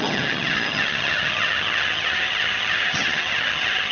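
Automatic cling film rewinding machine running steadily: a loud, dense mechanical noise with a fast repeating pattern, and a short knock a little after three seconds in.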